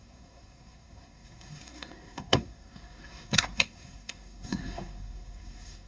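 Small craft tools being handled on a desk: a few sharp clicks and taps, two of them close together, then a brief rustle, as a glue bottle is set down and a fine pen taken up.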